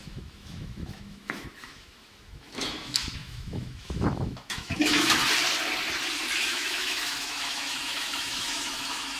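Toilet flushing: a sudden loud rush of water starts about four and a half seconds in and carries on steadily, easing a little. Before it come a few knocks and handling noises.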